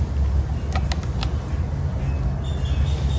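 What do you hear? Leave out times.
Motor oil glugging out of a quart bottle into a funnel in the generator's oil fill.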